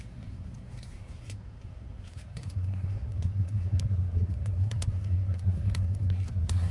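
Wood fire burning in a clay tandoor oven: a low steady roar with scattered crackles and pops. The roar grows louder about two and a half seconds in.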